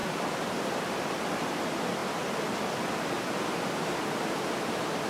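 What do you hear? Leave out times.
Mountain river rapids, the Breitach rushing over boulders in a gorge: a steady, even rush of white water.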